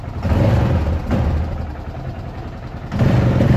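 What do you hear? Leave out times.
Yamaha XT 660R's fuel-injected single-cylinder engine with a freshly replaced fuel pump. After the ignition is switched on.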